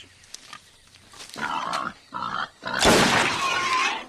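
Wild boar grunting in short bursts, then a much louder, harsher burst about three seconds in.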